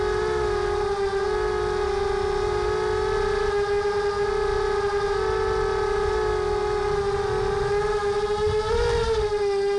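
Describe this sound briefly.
Mini quadcopter's SunnySky brushless motors and propellers whining in flight.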